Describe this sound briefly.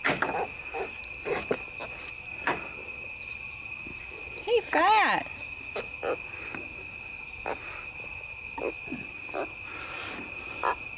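Steady high-pitched chorus of night insects such as crickets, with scattered clicks and knocks from handling a catfish and unhooking it on a wooden dock.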